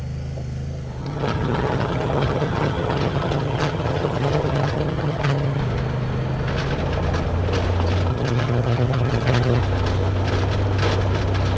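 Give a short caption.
Honda Talon 1000X-4 side-by-side's parallel-twin engine running under way, its steady low note shifting a few times with the throttle over a constant rush of tyre and wind noise.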